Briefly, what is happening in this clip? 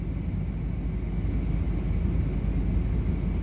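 Wind buffeting a phone's microphone: a steady low rumble, with a faint steady high-pitched tone underneath.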